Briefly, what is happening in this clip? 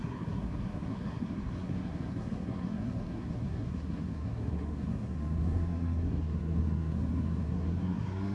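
A large vehicle's engine idling steadily at a transit station.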